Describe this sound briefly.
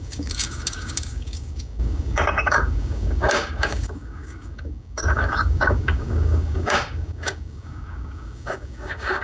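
Speaker-cable plugs being pushed onto the metal binding posts of a KLH Model 3 speaker and its back-panel knob being turned by hand: scattered sharp clicks with scraping and rustling handling noise between them.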